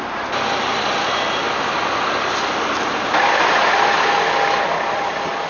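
Road traffic noise from buses at a bus terminus and roadside, a double-decker bus's engine running close by. The noise is steady, stepping louder about three seconds in, with a faint steady whine over it.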